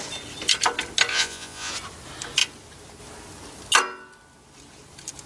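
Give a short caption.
Metal hand tools (an O2 sensor socket on an extension and swivel ratchet) clicking and clinking as they are set onto an exhaust oxygen sensor.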